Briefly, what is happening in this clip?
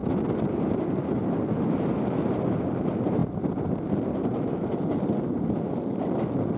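Electric commuter train running slowly along the tracks, mixed with steady wind rumble on the microphone.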